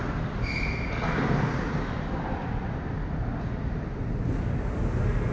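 Steady low rumble of an ice-arena hall with distant hockey play, and a short high tone about half a second in.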